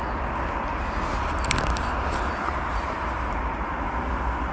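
Spinning reel being cranked to retrieve a lure, under a steady low rumble and hiss, with a few faint clicks about one and a half to two seconds in.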